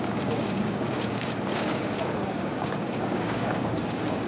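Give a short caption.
Steady interior noise inside a JR Kyushu 305 series electric train car, a low hum with a few faint clicks and knocks.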